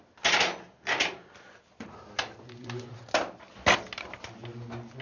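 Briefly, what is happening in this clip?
Chunks of rock ore knocking and clattering against a metal ore bucket.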